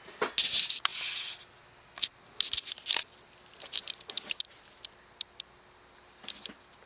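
Early-1980s CEC-built Broan ceiling fan with a cast-iron motor, running quietly in reverse. A steady high whine runs through, with scattered light clicks and ticks at irregular intervals.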